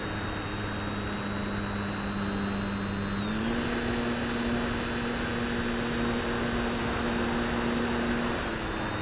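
Model Tiger Moth biplane's motor and propeller heard through a camera mounted on the model: a steady hum over a rushing noise. About three and a half seconds in, the pitch steps up as the throttle is opened for the takeoff, holds, then eases back a little near the end once airborne.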